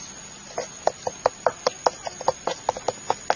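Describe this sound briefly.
A wooden stick pounding chillies and garlic in a coconut-shell bowl.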